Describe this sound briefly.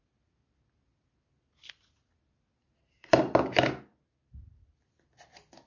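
Plastic pens and highlighters being handled and dropped into a frosted plastic pen cup: several bursts of clatter and knocking.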